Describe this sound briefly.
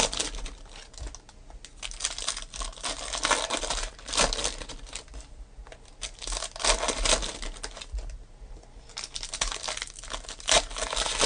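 Foil trading-card packs (Panini Prizm Football Jumbo) being torn open and crinkled by hand, one after another.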